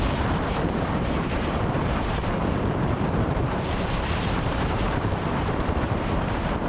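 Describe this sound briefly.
Steady, loud wind rushing over a helmet-mounted camera's microphone as a downhill mountain bike descends a dry dirt trail at race speed, mixed with the rumble of the tyres on loose dirt and gravel.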